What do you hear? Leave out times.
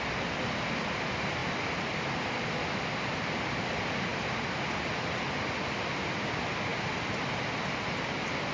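Shallow river rushing over a riffle.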